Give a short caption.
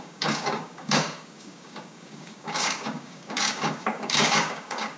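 Hand ratchet and wrench clicking and clattering in irregular short runs as the light bar's mounting bolts are tightened behind the bumper.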